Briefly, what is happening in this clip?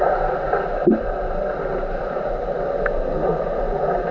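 Water sloshing and lapping around a paddled kayak, a steady wash.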